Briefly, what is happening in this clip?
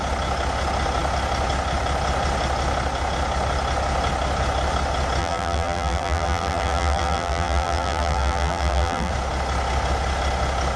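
Caterpillar 3406 14.6 L inline-six turbo diesel in a dump truck, idling steadily.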